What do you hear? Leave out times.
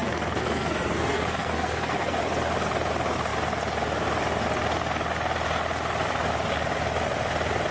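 Helicopter running steadily, a constant rotor and engine drone with no change in level.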